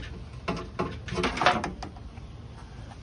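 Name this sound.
clicks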